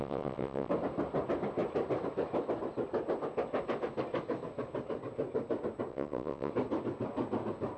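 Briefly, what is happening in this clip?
LMS Stanier Black Five 4-6-0 steam locomotive No. 44871 working a passenger train, its two-cylinder exhaust beating rapidly and evenly.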